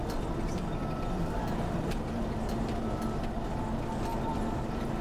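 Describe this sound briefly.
Passenger coach running along the road, heard from inside the driver's cab: a steady engine and road rumble, with a few faint clicks and rattles here and there.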